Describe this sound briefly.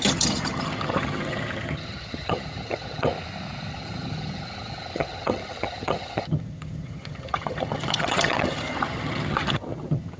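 A car tyre slowly crushing objects under its weight, a series of cracking, crunching and breaking sounds. Several loud bursts of crackling break-up stand out.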